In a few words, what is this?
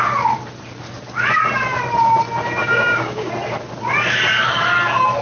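cat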